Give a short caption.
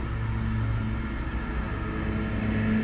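Lawn mower engine running steadily.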